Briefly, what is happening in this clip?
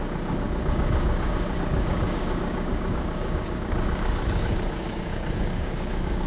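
A motor vehicle's engine idling steadily.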